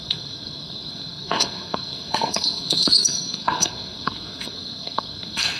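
Tennis ball being struck and bouncing during a singles rally on a hard court: a string of sharp pops and bounces, most of them between about one and a half and four seconds in. A steady high insect drone runs underneath.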